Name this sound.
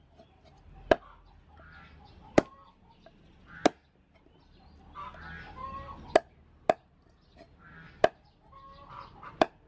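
cleaver chopping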